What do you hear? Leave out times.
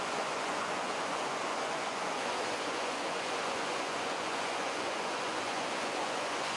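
Rushing water of a rocky jungle stream, loud and steady.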